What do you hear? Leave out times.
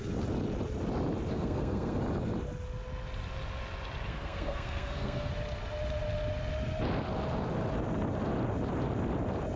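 Wind buffeting the camera microphone while moving fast down a road.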